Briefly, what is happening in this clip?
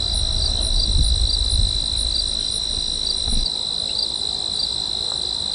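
Crickets chirping: a faint, steady, high trill with an even pulse.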